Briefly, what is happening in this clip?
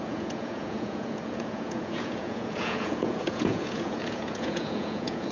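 Small clicks and knocks of a toggle switch and its nut being handled at a generator's metal control panel over a steady low hum.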